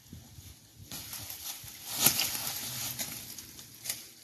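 Footsteps crunching and rustling through dry fallen leaves, with a sharper crackle about two seconds in and another near the end.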